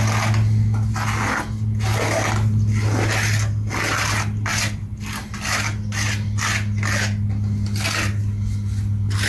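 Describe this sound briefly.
Steel trowel scraping and smoothing Mapelastic cementitious waterproofing mortar over mesh, in many short, irregular strokes. A steady low hum runs underneath.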